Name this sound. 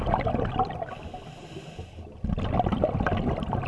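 scuba regulator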